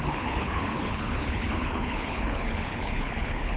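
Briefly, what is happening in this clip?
Town-centre road traffic on a wet road.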